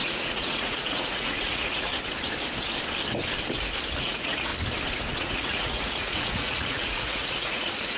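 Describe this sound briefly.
Steady rain falling, a dense even hiss that starts abruptly and holds throughout, with a few faint knocks.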